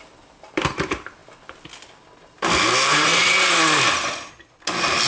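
Oster countertop blender: a few clunks as the glass jar is set on the base, then the motor runs in two pulses, the first rising in pitch and winding down after about two seconds, the second starting near the end. It is coarsely grinding boiled tomatoes and serrano chiles for a salsa.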